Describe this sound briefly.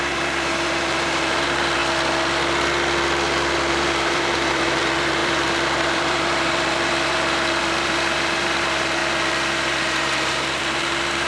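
Kioti CS2210 compact tractor's three-cylinder diesel running steadily at working speed, driving a 48-inch PTO snowblower that is throwing snow.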